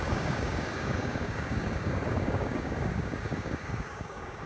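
KingTech K60 model jet turbine running at high power as the L-39 rolls down the runway: a loud, steady rushing jet noise with a thin high whine on top, growing gradually fainter in the second half as the jet moves away.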